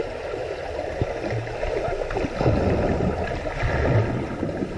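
Pool water churning and bubbling, heard muffled through a camera held underwater while paddlers and cardboard boats stir the water above. The noise is dense and irregular, with a couple of louder swells in the middle.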